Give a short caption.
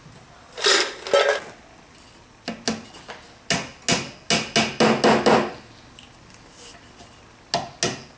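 Wooden mallet tapping wooden dowels down into glued holes in a wooden box: sharp knocks in short groups of several taps, with pauses between the groups.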